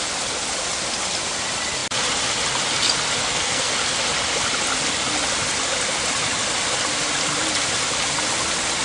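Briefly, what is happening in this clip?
Fast river water rushing over rocks, a steady full roar of white water.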